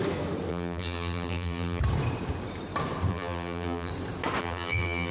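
Badminton doubles rally on an indoor court: four sharp racket strikes on the shuttlecock about a second apart, shoes squeaking briefly on the court mat, and two heavy footfalls.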